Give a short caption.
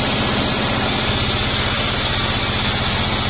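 Band-saw mill running steadily, its blade cutting durian-wood planks over a constant low machine hum.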